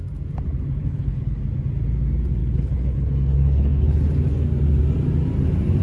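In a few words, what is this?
bus engine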